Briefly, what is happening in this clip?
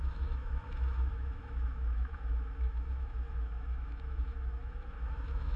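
Wind from a hang glider's flight blowing over the wing-mounted camera's microphone: a loud, steady, buffeting low rumble that swells and eases, with faint wavering higher tones above it.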